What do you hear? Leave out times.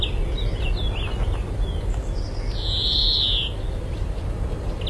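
Male European greenfinch singing to attract a female: buzzy wheezing notes alternate with fast trills and now and then a long falling note.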